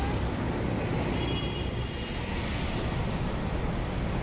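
Steady road traffic noise from vehicles on a busy road.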